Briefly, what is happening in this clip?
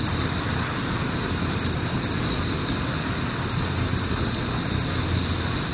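Night insects calling together in a steady high-pitched chorus.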